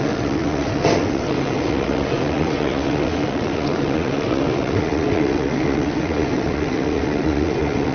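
Steady low mechanical hum with a few steady tones, like running machinery, and one short knock about half a second in.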